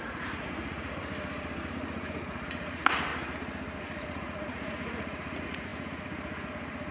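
A thrown baseball smacking into a leather catcher's mitt: one sharp, loud pop about three seconds in, and a fainter pop about half a second in, over a steady background hum.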